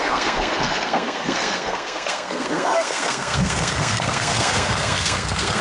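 Shallow river water rippling over a gravel bar, with wind on the microphone. About halfway through, a low steady jet-boat engine hum comes in.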